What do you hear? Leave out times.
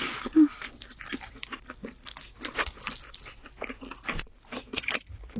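Close-miked crunching and chewing as king crab meat coated in crushed hot Cheetos is bitten and eaten. A few short, falling 'mm' hums come between bites.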